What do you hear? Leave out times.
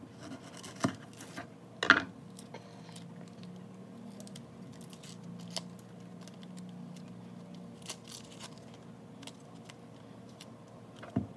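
Kitchen knife cutting a white onion on a wooden cutting board.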